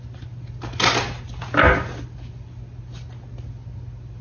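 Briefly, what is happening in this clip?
Deck of tarot cards being shuffled by hand.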